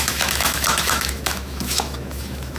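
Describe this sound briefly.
Tarot cards being shuffled.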